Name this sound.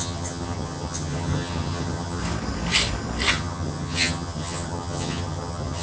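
pastry brush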